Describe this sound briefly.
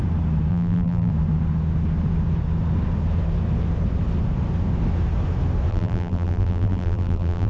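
Car driving through town: steady engine and road noise, with the engine note shifting a few times as the car speeds up and slows. Occasional brief knocks.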